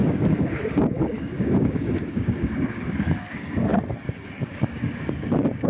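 Wind buffeting the microphone of a camera on a moving bicycle: a loud, uneven low rumble.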